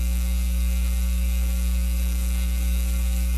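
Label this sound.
mains hum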